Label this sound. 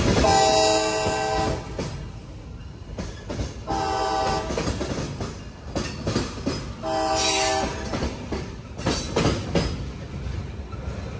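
freight train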